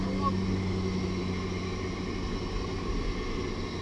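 Steady low drone of a skydiving jump plane's engine and propeller, heard from inside the cabin.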